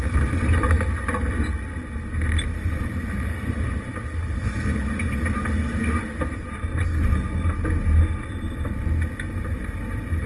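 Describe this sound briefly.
1988 Jeep Wrangler YJ's engine running at low revs as it crawls over a rocky trail.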